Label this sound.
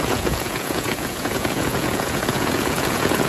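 rain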